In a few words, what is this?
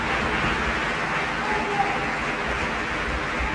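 audience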